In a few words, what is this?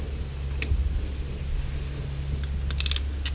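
clicks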